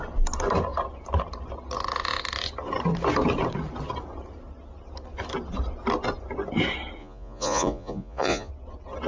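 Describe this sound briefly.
Plastic cable tie being threaded and pulled through its ratchet head on a plastic bottle, giving irregular clicks and plastic handling noise.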